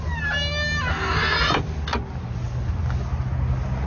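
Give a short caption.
Wind buffeting the microphone as a steady low rumble.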